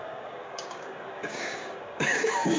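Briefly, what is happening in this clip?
A boy's wordless pained sounds from the burn of a just-eaten hot chili pepper.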